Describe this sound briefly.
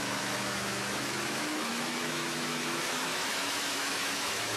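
Naturally aspirated 427-cubic-inch LS V8 running loud and steady under load on an engine dyno.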